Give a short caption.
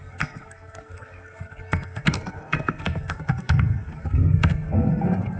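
Typing on a computer keyboard: irregular key clicks as code is typed.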